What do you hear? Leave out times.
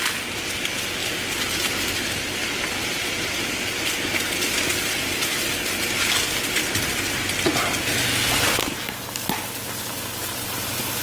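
Soup bubbling and simmering in a stainless steel pot on the stove, with scattered clicks and knocks as ingredients and utensils touch the pot.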